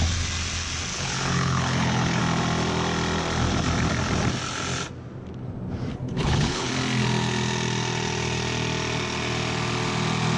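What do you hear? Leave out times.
A power tool running loud in two long runs.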